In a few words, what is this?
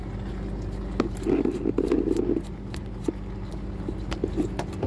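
spanner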